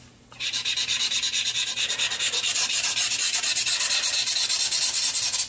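A pen tip scratching on paper in quick back-and-forth shading strokes, several a second. The strokes start about half a second in.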